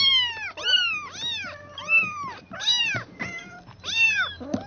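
A cat meowing repeatedly: about six high-pitched meows, each rising then falling in pitch, with short pauses between them.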